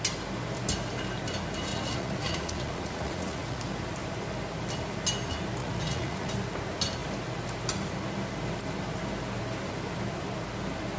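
Neyyappam batter fritter deep-frying in hot oil in a small kadai: a steady sizzle with scattered sharp crackles and pops.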